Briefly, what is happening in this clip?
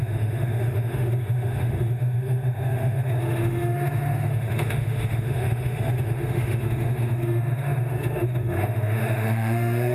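BMW E36 325's M50 inline-six race engine running hard at speed, heard from inside the stripped cabin, its note climbing and falling with the throttle and gear changes over a steady low drone.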